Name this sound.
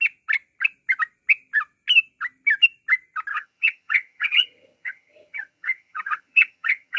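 bulbul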